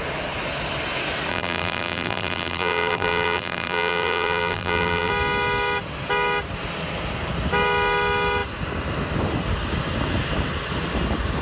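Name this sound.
vehicle horn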